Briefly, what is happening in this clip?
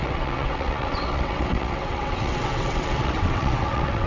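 Car driving slowly, heard from inside: a steady low rumble of engine and road noise.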